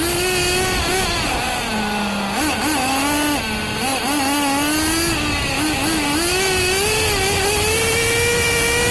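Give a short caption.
Small nitro engine of a Bycmo radio-control car, heard close up from on board as the car laps a circuit. The engine revs up and down over and over, its whine climbing high on the straights and dropping sharply as the car slows for corners, about half a dozen times.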